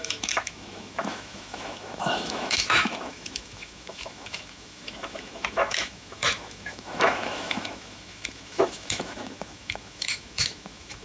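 Small screwdriver undoing the screws of a plastic LED connector box: scattered light clicks and scrapes of metal on plastic, with small screws set down on a glass tabletop.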